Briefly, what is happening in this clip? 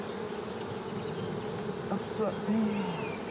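Honeybees from an open hive buzzing steadily, a constant hum of many bees in the air around the exposed frames.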